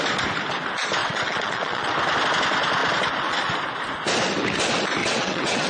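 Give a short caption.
Rifle fired into the air in rapid automatic bursts.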